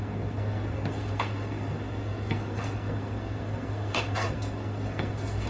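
Kitchen knife cutting tomatoes on a plastic cutting board: a scattering of short, sharp taps as the blade meets the board, irregularly spaced, over a steady low hum.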